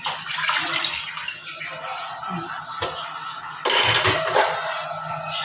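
Cooking oil poured from a small bowl into an empty, unheated non-stick wok, then a sharp clatter of kitchenware about three and a half seconds in, with a smaller knock just after.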